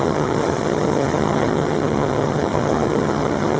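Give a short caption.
Fast river water rushing steadily through a standing wave and breaking into whitewater.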